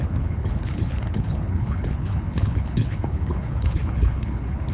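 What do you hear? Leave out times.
Metal leash snap hook and harness hardware jingling in quick, irregular clinks as a corgi puppy tugs and chews on its leash, over a low steady rumble.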